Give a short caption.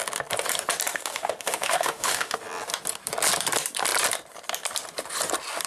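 Rigid plastic blister packaging on a toy's card crackling and clicking as it is handled and turned over, a dense run of small irregular clicks.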